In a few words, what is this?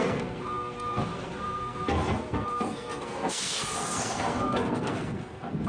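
garbage truck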